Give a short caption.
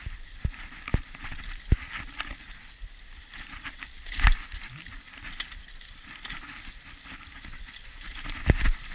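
Mountain bike ridden over rough dirt singletrack: tyres rolling with a low rumble, broken by irregular knocks and rattles as the bike jolts over roots and rocks.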